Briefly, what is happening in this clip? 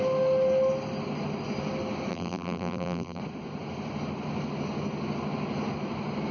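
Inside a Scania K230UB city bus under way: its Scania DC9 diesel and ZF Ecomat automatic drivetrain running, with the howl of the radiator fan, several steady tones that drift slightly in pitch as speed changes.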